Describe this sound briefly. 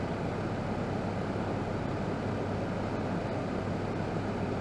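Small electric fan heater running, its blower giving a steady, even rush of air with a low hum underneath.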